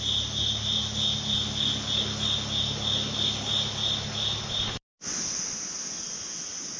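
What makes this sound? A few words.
cricket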